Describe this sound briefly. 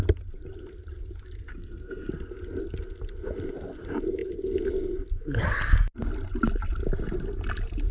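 Muffled water sound from a GoPro held underwater in shallow sea.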